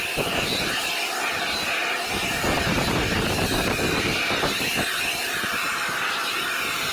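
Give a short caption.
Propane shrink-wrap heat gun running steadily, a continuous rushing roar as its flame is played over the boat's shrink wrap.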